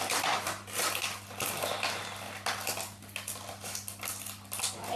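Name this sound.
plastic packaging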